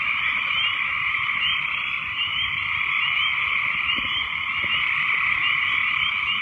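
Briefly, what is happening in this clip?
Dense chorus of many frogs calling at once after heavy rain, a steady wall of overlapping calls.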